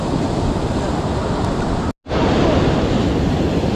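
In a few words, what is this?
ocean waves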